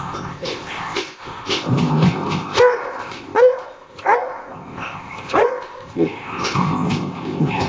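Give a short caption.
Dogs playing tug-of-war with a toy.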